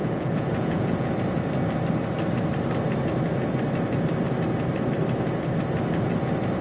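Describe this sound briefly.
Dr12 diesel locomotive's engine running steadily, heard from inside the cab, with no change in pitch or level.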